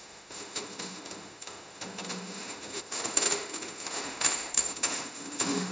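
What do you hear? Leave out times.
Irregular clicking and clinking of small metal parts as the heater's element assembly is taken apart: a screwdriver working at screws among the coiled heating wires, and the metal frame, coils and loose screws handled on a wooden bench.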